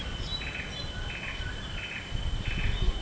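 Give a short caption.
Outdoor insect and bird ambience.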